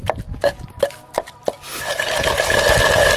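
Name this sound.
mortar and pestle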